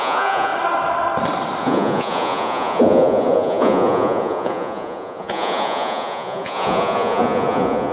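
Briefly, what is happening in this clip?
A Basque pelota ball being struck and smacking off the walls and floor in a rally, a string of sharp impacts echoing around a large indoor court, with voices calling over it.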